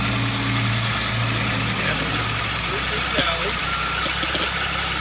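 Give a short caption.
2018 Triumph Tiger 1200 XCa's three-cylinder engine, breathing through an Arrow exhaust, being revved in repeated sharp throttle blips that rise and fall.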